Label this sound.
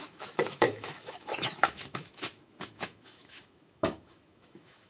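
plastic film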